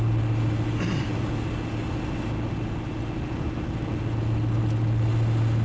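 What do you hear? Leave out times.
7.3L Powerstroke V8 turbo-diesel pulling under throttle, with a steady hiss from a boost leak between the turbo compressor housing and the X-pipe.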